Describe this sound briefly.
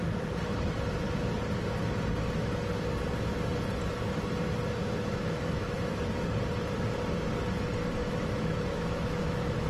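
Glutinous rice being stirred into a caramelized coconut-milk and sugar mixture in a hot pan for biko: a steady sizzling hiss over a steady hum.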